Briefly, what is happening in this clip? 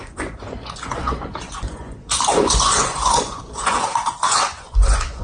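Close-miked mukbang eating: chewing and crisp crunching of Takis rolled tortilla chips, with spicy instant noodles.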